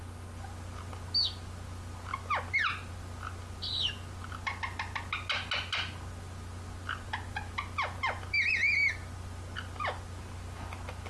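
Indian ringneck parakeet making scattered soft chirps and squeaky pitch glides, with a quick run of sharp clicks about five seconds in and a short wavering call a few seconds later.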